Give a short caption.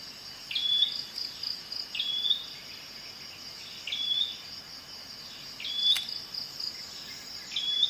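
Insects trilling steadily.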